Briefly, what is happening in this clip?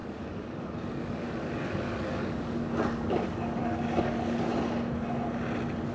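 Steady engine hum of fire apparatus pumping water to the hose lines, under an even rushing noise from the hose streams and the burning truck.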